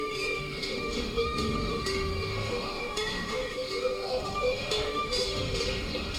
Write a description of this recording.
Cows on pasture. Lom Uši pro, mixPreII